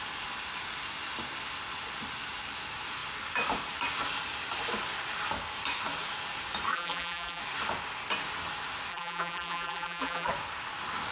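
Diced brinjal and ridge gourd sizzling in oil in a steel kadai. From about three and a half seconds in, a steel ladle stirs them, scraping and knocking against the pan at irregular moments.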